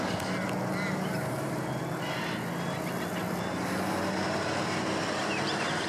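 Steady outdoor background rumble with a low hum of a distant engine, a few faint bird chirps, slowly growing louder towards the end.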